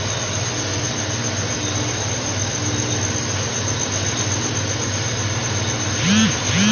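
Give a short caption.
Crickets trilling steadily at a high pitch, over a low steady hum.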